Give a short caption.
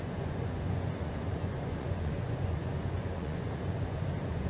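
Steady, even rushing cabin noise inside an Airbus A320ceo cockpit while the airliner taxis.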